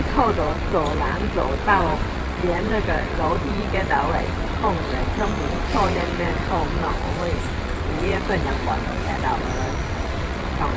Station hall, High-speed rail train traveling through, Sony PCM D50 + Soundman OKM II
新竹縣 (Hsinchu County), 中華民國, 12 May, 18:39